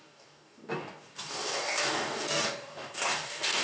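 Loaf pans scraping and knocking on an oven's baking tray as freshly baked loaves are tipped out of them. After a quiet first second comes a run of scrapes with several sharp knocks.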